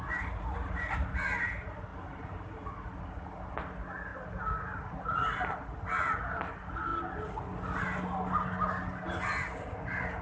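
Crows cawing repeatedly in short calls over a steady low hum, with a sharp click about three and a half seconds in and another about six and a half seconds in.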